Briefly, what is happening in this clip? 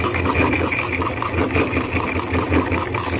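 Belt-driven meat grinder running steadily under load as it grinds eggs.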